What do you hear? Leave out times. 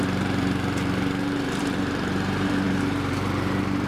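Honda HRR216 walk-behind mower's single-cylinder four-stroke engine running steadily at cutting speed while mowing grass, its pitch holding even.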